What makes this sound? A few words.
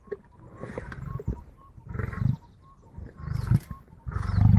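lion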